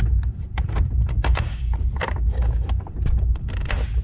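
Scattered metallic clicks and scrapes of long needle-nose pliers working a hose clamp onto a rubber hose, with a sharper click about one and a half seconds in and another near the end, over a low steady hum.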